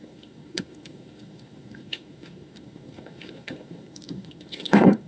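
A ferret scrambling on a clear plastic storage tub: scattered light clicks and rustles of claws on plastic and fabric, with a louder clatter of the tub a little over four and a half seconds in.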